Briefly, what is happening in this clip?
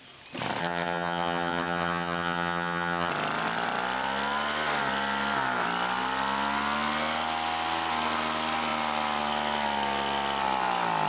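Small two-stroke Kawasaki KT12 engine of a Flymo hover mower running.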